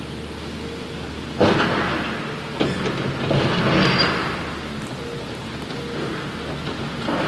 At a stone quarry. The sound of walking closer through steep grass and then the sound of a excavator moving stones in the valley like pot hole.
international sound scapes - topographic field recordings and social ambiences